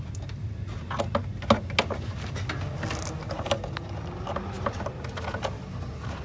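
Light clicks and small rattles of a hand fitting a Chevrolet Vortec V8's engine cover back in place and turning its retaining nut by hand, with a sharper click a little under two seconds in, over a steady low hum.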